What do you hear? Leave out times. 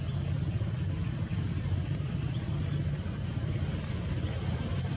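Forest insects calling in a high, pulsing chorus.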